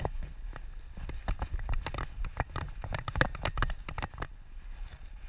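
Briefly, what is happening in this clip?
Body-mounted camera on a walking dog: steady low rumble of the harness and housing rubbing and shaking with the dog's movement.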